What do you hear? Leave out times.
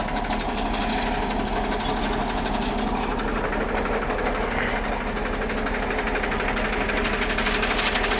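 Massey Ferguson 245 tractor's diesel engine running steadily under load, belt-driving an irrigation water pump.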